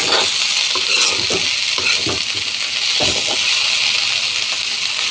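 Mixed vegetables sizzling in oil in a pan while being stirred, the utensil knocking and scraping against the pan several times, with one sharp clack just after the start.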